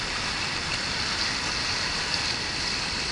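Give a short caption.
Whitewater rapids rushing around a kayak.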